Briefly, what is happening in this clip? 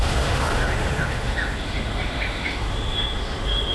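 Songbirds chirping and singing, with short calls scattered throughout, over a steady low rumble.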